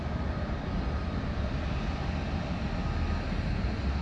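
Steady low rumble of an approaching Pacific National NR class diesel-electric freight locomotive, still some distance down the line.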